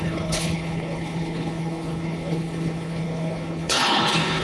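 A steady low hum, then about four seconds in the flat metal lid is slid onto the rim of a clay pit tandoor: a sudden loud metal scrape and clank that fades over about a second.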